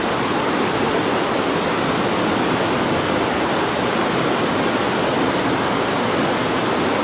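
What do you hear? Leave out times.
Steady, loud rush of whitewater rapids on a big mountain river.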